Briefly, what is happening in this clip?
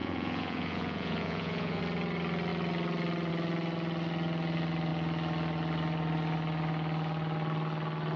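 Cessna 162 Skycatcher's four-cylinder Continental O-200 engine and propeller droning as the light plane flies in low and passes overhead.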